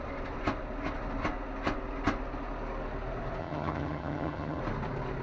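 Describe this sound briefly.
New Holland tractor's engine running under way over a rough dirt track, heard from inside the cab, with scattered rattles and knocks.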